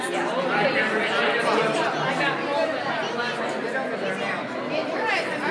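Crowd chatter: many people talking over one another in a large indoor hall, with no single voice standing out.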